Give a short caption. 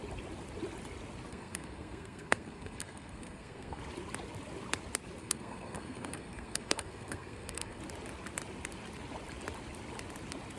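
A creek running steadily, under a small twig campfire crackling, with many sharp snaps and pops scattered irregularly through it.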